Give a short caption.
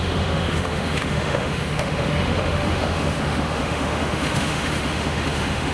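Engines running at a steady idle, a low even hum that does not change.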